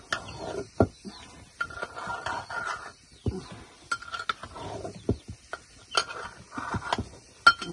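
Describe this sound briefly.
Chickens clucking and cheeping in quick, high, repeated chirps.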